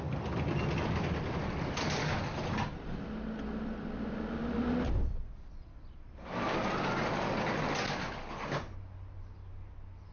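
Car running, heard from inside the cabin, then a sharp thud about four and a half seconds in. After it comes a rolling, rushing rumble over a low steady hum, like a garage door moving, which fades away near the end.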